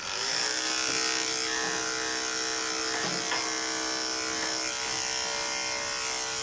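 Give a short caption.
Electric pet hair clippers switched on, the motor spinning up to a steady buzz while clipping a cat's fur.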